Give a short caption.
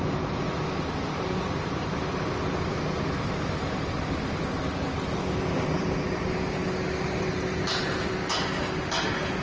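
Heavy machinery engine running steadily with a low hum.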